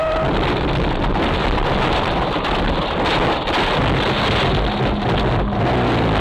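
A car crashing, recorded by its own dashcam: a loud, overloaded, continuous noise of the crash as the windshield is cracked.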